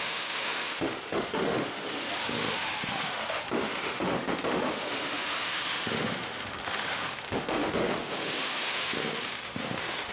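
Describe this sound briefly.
Fireworks display.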